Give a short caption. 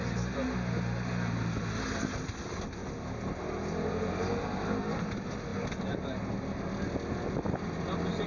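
Auto rickshaw's single-cylinder engine running while under way, heard from inside the open cab, its pitch stepping up and down with speed, over rough road and wind noise.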